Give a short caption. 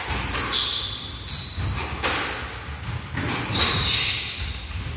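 Squash rally.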